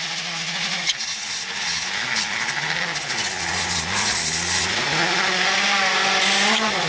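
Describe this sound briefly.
Citroën C3 WRC rally car's turbocharged 1.6-litre four-cylinder engine coming closer, revving up and down repeatedly through the gears and growing louder. It is loudest as the car slides past close by.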